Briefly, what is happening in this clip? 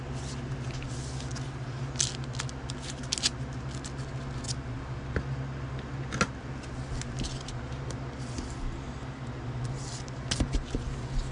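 Gloved hands opening a clear rigid plastic trading-card case and fitting a card into it: scattered clicks, taps and scrapes of hard plastic, over a steady low hum.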